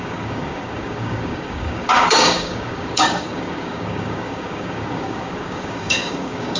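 Metal kitchen utensils clinking: a wire-mesh strainer knocks against a steel frying pan of hot oil. There is a loud pair of clinks about two seconds in, another a second later, and two fainter ones near the end, over a steady low background.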